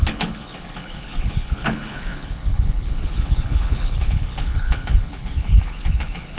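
A steady high insect trill in the background, with scattered light clicks and low knocks from hands fitting a stainless steel cable and wire-rope clamp to a submersible well pump's eyelet.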